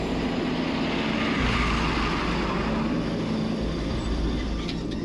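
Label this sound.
tractor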